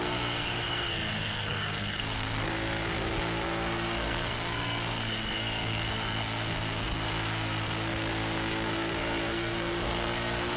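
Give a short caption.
Racing sidecar's engine at full throttle, heard from on board: the pitch climbs and drops sharply again and again as it runs through the gears. A steady rush of wind and road noise lies beneath.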